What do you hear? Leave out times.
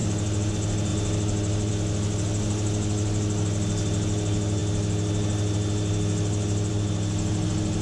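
Gyrocopter's engine and pusher propeller running steadily in cruising flight, heard from inside the cockpit as an even, unchanging drone with a steady hiss above it.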